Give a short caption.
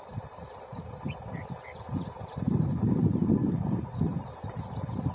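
Distant Indian Railways diesel-hauled passenger train approaching.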